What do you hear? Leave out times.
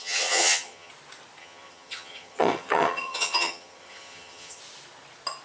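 Slurping of instant ramen noodles and broth from bowls, with chopsticks clicking against the bowls.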